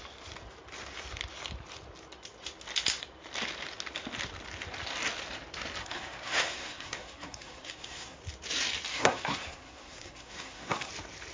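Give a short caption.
Packaging being handled and opened, with irregular rustling and crinkling broken by sharp clicks and scrapes.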